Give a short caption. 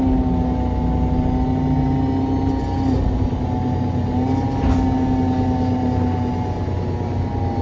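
Natural-gas engine and Voith automatic gearbox of a MAN Lion's City G NG313 CNG articulated bus, heard from directly above the engine at the rear. It runs steadily under way.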